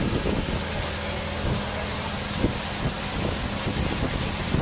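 Outrigger boat's engine running with a steady hum, with wind buffeting the microphone as the boat moves.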